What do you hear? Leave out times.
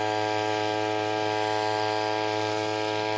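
33cc backpack brushcutter engine running at high revs while cutting grass.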